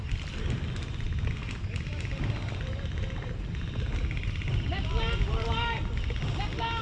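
A steady rumble of outdoor noise on a body-worn camera, with a few faint distant pops of blank fire. From about five seconds in come distant shouting voices.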